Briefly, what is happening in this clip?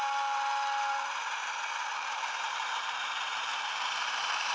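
Heljan OO gauge Class 33 model's DCC sound decoder playing the Sulzer diesel engine through the model's small speaker, growing louder as the locomotive approaches, with the rattle of the model's wheels and wagons on the track.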